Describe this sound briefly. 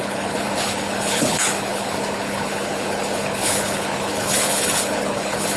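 Rice noodles, prawns and squid sizzling softly in a frying pan over a steady electrical hum.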